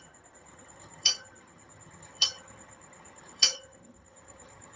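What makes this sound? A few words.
metal tapping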